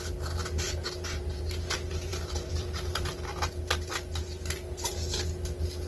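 Scissors snipping through a folded paper coffee filter: a run of faint, irregular cuts.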